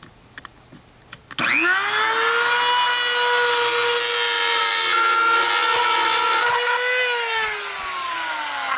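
Handheld rotary tool with a Dremel drywall cutting bit starting up about a second in with a sudden high whine that quickly reaches speed, then running steadily while cutting through drywall. Near the end it is switched off and winds down, its pitch falling as it coasts to a stop. A few faint handling clicks come before it starts.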